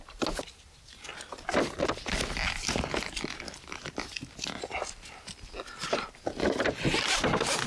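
A bag and its webbing straps being handled and threaded through loops while the bag is fitted to a motorcycle saddle: irregular rustling and scraping of the bag material and straps, with a few short clicks.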